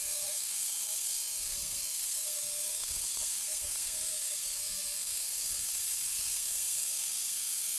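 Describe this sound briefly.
Angle grinder with a wire brush attachment running steadily, a slightly wavering motor whine under a dense hiss, as the wire brush scours old muck off a steel shock absorber part to get it ready for paint. A few low knocks of the part being handled come through.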